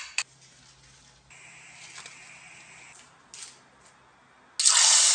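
A few soft clicks from hands mixing in a glass bowl, then, about four and a half seconds in, a loud even sizzle of food deep-frying in hot oil that lasts over a second.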